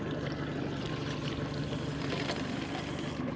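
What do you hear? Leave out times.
Mercury outboard motor idling steadily, with a low even hum under a haze of wind and water noise.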